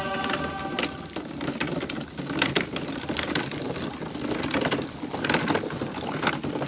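The small wheel under the foot of a large red cross rolling and grinding along a road, a steady rough rumble with irregular knocks and clacks.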